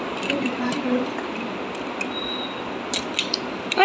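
Hands handling a toy construction-kit car: a cluster of light, sharp clicks and taps of its plastic and metal parts near the end, against a quiet background.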